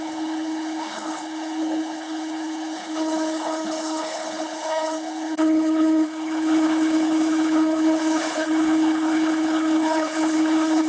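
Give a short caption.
High-speed CNC spindle running at about 19,000 rpm with a steady whine while a small engraving cutter mills into aluminium plate, the hiss of the cut swelling and easing as the tool moves.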